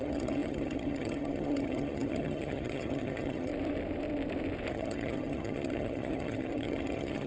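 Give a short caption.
Dog scooter rolling steadily along a snow-covered paved trail behind its dog team: a continuous tyre rumble with a steady hum.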